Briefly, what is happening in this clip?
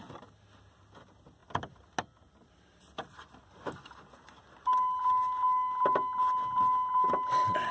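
Dodge Ram 2500's dashboard warning chime sounding one steady high beep, with the key on and the instrument cluster powered up for a test.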